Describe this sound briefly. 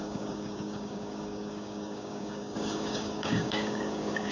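Steady low electrical hum.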